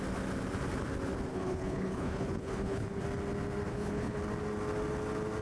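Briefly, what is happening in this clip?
Suzuki Hayabusa's inline-four engine heard from the rider's seat at highway speed, with steady wind rush over the microphone.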